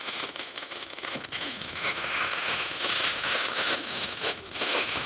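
Thin plastic bag and cardboard packaging crinkling and rustling as an action figure is pulled out of its box, a continuous crinkle of many small crackles.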